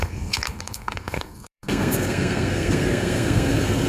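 A few irregular crunching footsteps while walking. After a short gap, a steady low outdoor rush with a faint hum takes over.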